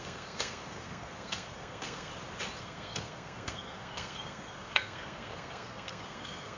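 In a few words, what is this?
strikes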